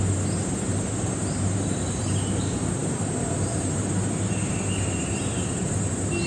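Outdoor ambience: a steady high-pitched insect drone with faint short falling bird chirps about once a second, over a low hum.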